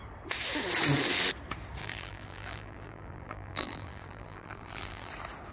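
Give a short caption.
A magnet-fishing magnet on its rope being handled and thrown out: a few sharp knocks and rope clicks.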